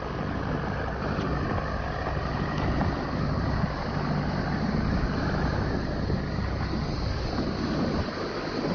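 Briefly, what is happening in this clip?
Small boat's outboard motor running.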